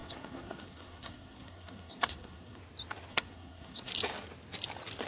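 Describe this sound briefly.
Chickens pecking at crumble in a plastic feeder.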